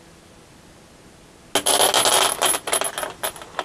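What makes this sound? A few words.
chain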